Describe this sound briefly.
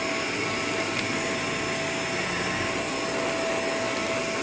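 Upright bagless vacuum cleaner running steadily over carpet, with a steady motor whine.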